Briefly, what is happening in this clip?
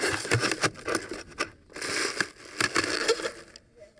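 Handling noise right at the microphone: a camera scraping, knocking and rustling against the inside of a weather balloon payload box.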